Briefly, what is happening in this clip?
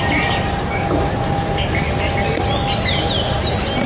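Rural outdoor ambience: small birds chirping and calling over a steady background hum, with a few sharp clicks.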